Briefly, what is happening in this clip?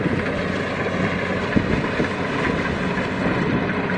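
Kubota DC-70 rice combine harvester running steadily as it cuts and threshes standing rice, its diesel engine a constant drone under the clatter of the cutting and threshing machinery.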